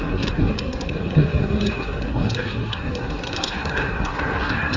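Mountain bike rolling down a dirt and gravel track: steady tyre rumble with wind buffeting the microphone, and scattered clicks and rattles from gravel and the bike's parts.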